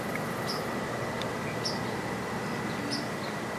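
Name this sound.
animal chirp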